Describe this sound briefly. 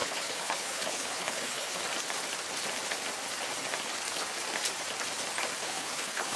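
Steady rain sound: a continuous hiss with fine patter.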